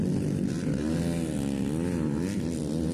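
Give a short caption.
Several racing motorcycle engines on a dirt track, their pitch rising and falling with the throttle as the bikes accelerate out of corners and shift.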